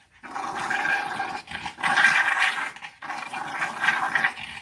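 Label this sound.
dog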